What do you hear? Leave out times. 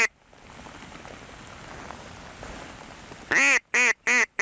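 Mallard duck call blown in hen-mallard quacks: a short run of about five.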